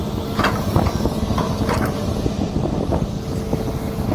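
Hitachi hydraulic excavator's diesel engine running steadily under load as the bucket digs into and lifts wet mud, with several short knocks from the bucket and arm.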